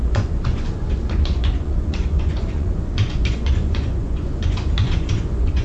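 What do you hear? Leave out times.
Typing on a computer keyboard: irregular runs of light key clicks with short pauses between runs, over a faint low hum.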